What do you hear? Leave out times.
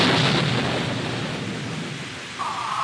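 Steady heavy rain.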